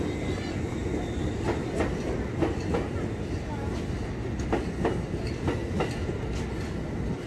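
An electric commuter train rolling slowly past along the platform: its wheels clack over rail joints in irregular clicks, often in pairs, over a steady low rumble.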